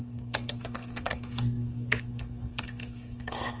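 Typing on a computer keyboard: an irregular run of quick key clicks over a steady low hum.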